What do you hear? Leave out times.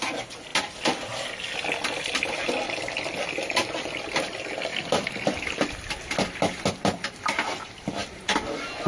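Cooking clatter: a metal ladle scraping and knocking in a pot and a spoon against a tin over a wood fire.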